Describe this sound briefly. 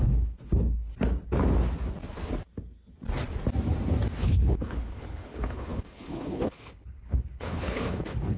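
Bedding being handled: fabric and pillowcases rustling and swishing in irregular bursts, with soft thumps and pats as pillows are set down and smoothed on the mattress.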